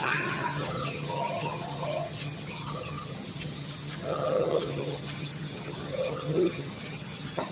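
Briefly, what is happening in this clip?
Insects buzzing in a steady high-pitched drone.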